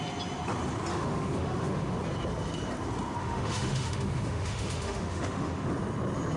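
GVB Siemens Combino tram running by: a steady low rolling noise with a few faint high tones above it.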